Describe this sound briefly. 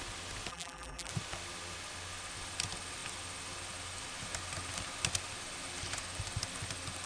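Computer keyboard typing: irregular runs of key clicks over a steady low hum.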